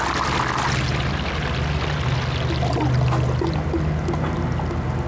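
Water rushing down a sluice box cuts back about a second in as its battery-powered pump is switched off, leaving the water draining off the riffles with a few trickles and drips. A low steady hum runs underneath.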